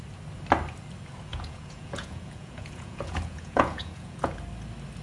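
Chopsticks turning pork chops in a wet marinade in a bowl: irregular sharp clicks of the chopsticks against the bowl, with soft squishing of the meat, over a low steady hum.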